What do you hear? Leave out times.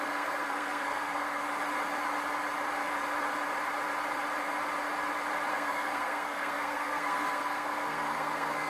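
Handheld electric heat gun running steadily, its fan giving a steady whine over a rush of blown air.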